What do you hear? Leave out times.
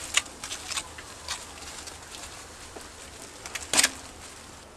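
Metal spatula scraping and tapping in a stainless-steel tray as whipped cream is scooped and spread onto a waffle: scattered light clicks and scrapes.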